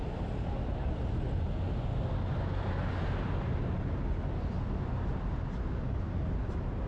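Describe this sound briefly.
Steady road traffic noise from cars and buses crossing a bridge, engines and tyres blending into a continuous din.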